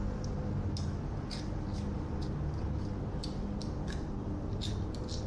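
Crunchy Flamin' Hot Cheetos being chewed: a dozen or so sharp, irregular crunches, over a steady low hum.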